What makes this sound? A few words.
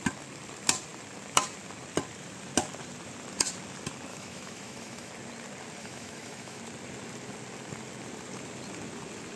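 hoe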